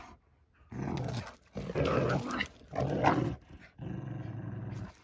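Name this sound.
dog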